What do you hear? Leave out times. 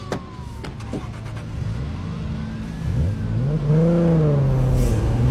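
Toyota Supra sports-car engine revving hard and pulling away.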